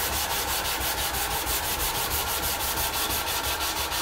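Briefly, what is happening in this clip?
Hand sanding a wooden board with 500-grit sandpaper on a sanding block.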